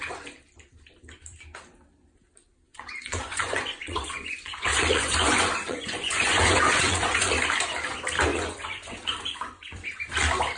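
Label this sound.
water splashing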